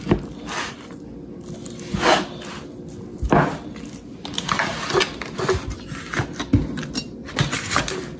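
A fork and then a spatula cutting through lasagna and scraping and knocking against a disposable aluminium foil pan: scattered clicks, scrapes and foil crinkles, with one sharp knock about three and a half seconds in.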